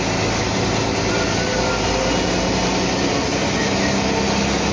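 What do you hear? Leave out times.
Mercedes-Benz OM 457 inline-six diesel of an O500UA articulated city bus with a Voith automatic gearbox, heard from inside the bus while it drives. The engine runs under load, its pitch changing several times.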